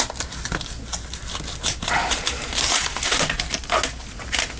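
Yu-Gi-Oh! booster double-pack packaging crinkling and tearing as it is opened by hand: a run of irregular crackles.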